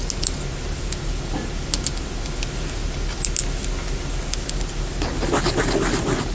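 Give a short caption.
Close, dense scratching and rubbing at the microphone in long stretches of rapid strokes.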